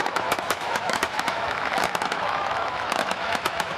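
Dense barrage of aerial firework shells bursting: a rapid, continuous rattle of sharp pops and crackles with many reports overlapping.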